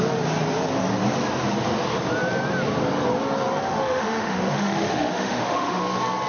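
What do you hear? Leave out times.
A field of winged sprint cars' V8 engines running together, several engine notes rising and falling over one another without a break.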